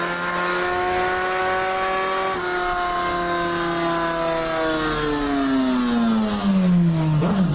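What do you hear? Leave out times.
Whine of a 1000 W electric fat-bike hub motor under throttle.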